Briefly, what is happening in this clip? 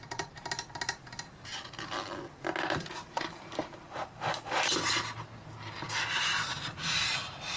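Fingernails tapping and clicking rapidly on the metal body of a Blue Yeti microphone.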